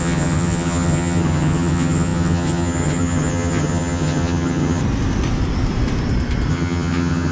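KTM RC 390's single-cylinder engine running steadily at highway speed, heard under a loud, constant rush of wind over the microphone, with a faint high whine that drifts slowly down in pitch.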